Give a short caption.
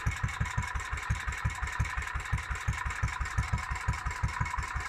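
The single-cylinder stationary engine of a 1945 vintage milking machine outfit is running steadily at idle.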